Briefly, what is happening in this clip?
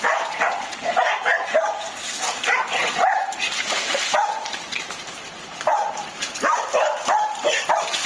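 Several dogs barking and yipping in rough play, short barks coming in quick runs throughout.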